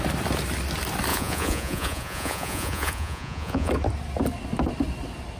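Gloved hands rummaging through a cardboard box of papers and envelopes: paper and cardboard rustling and crinkling, with a few sharp, louder crackles about three and a half to four and a half seconds in, over a steady low rumble.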